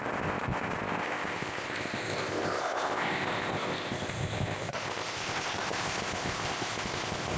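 Torrential rain falling steadily on a military poncho shelter, with a dense stream of sharp drop impacts close to the microphone.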